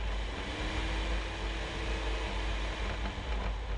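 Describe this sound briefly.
Driving noise picked up from under the front of a solid-axle vehicle: heavy low rumble with road and tyre noise, and occasional short knocks from the front suspension, the noise being chased.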